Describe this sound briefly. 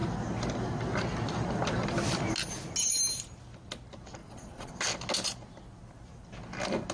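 Metal L-shaped star (Torx) key clicking and scraping on the carburettor mounting bolts of a Zenoah engine blower as the bolts are undone.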